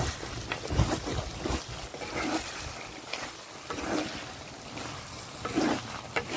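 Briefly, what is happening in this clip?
Wet squelching of marinated chicken pieces being mixed and squeezed by hand with masala in a clay bowl: short, irregular squishes.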